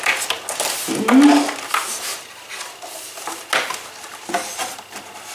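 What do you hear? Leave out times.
Cardboard shipping box being opened and its cardboard packing insert pulled out.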